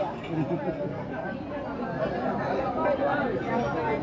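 Several people talking at once around a table: overlapping conversation with no one voice standing out.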